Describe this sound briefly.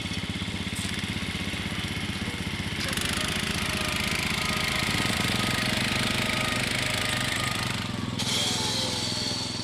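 Off-road Yazoo riding mower's small engine running steadily while the mower is stuck in mud.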